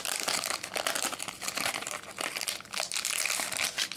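Crinkling and crackling of the wrapping around trading cards as they are handled. It is dense and busy at first and thins out near the end.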